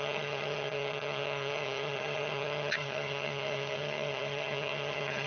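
Pressure washer running steadily, its motor-driven pump humming under the hiss of the water jet. A single sharp click about two and a half seconds in.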